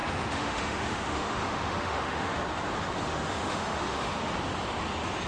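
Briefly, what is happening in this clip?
Freight cars of a Canadian National train rolling past on the rails: a steady noise of wheels on track with faint repeated clicks.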